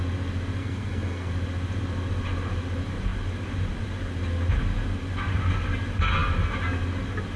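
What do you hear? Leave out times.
Cat 345C UHD excavator's diesel engine and hydraulics running steadily, heard from inside the cab. A few knocks come as the shear handles scrap steel.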